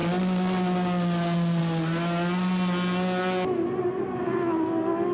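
Race boat's outboard engine running with a steady high note while the boat sits at the pontoon. About three and a half seconds in, the sound switches abruptly to race boat outboards passing at speed, their pitch wavering up and down.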